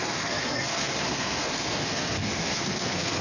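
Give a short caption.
Steady rain in a windy thunderstorm.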